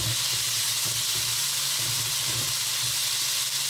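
Spice paste sizzling in oil in a non-stick wok while a spatula stirs it, scraping across the pan about every half second: the paste being fried until fragrant before the meat goes in.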